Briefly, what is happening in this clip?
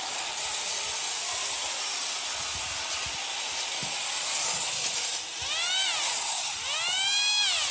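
Battery-operated tin police motorcycle toy running, its motor and gears whirring with a hiss.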